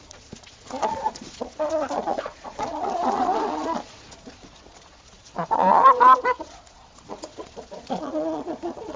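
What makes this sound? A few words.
chicken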